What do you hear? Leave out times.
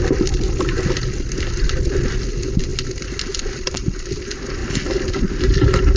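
Underwater sound picked up by a submerged action camera: sloshing and several sharp knocks and splashes as it goes below the surface, settling into a steady, muffled low underwater drone.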